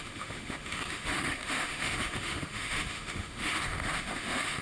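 Muffled rustling and wind-like noise on a covered camera microphone, with louder scuffs about one and a half seconds in and near four seconds in.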